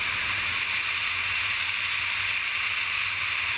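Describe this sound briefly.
Kawasaki ZX-6R's inline-four engine running at a steady freeway cruise, under a constant loud rush of wind and road noise.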